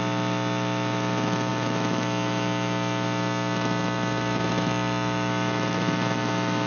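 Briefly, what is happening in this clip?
Steady electrical mains hum and buzz on the audio line.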